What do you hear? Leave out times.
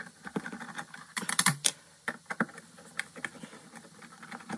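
Phillips screwdriver backing out the mounting screws of an electrical outlet, a run of small irregular clicks and scrapes of metal on metal.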